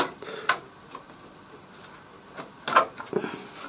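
A few light wooden clicks and taps as a thin wooden railing section is handled and its notches are pressed into the holes along a model bridge deck. The loudest click comes about three seconds in.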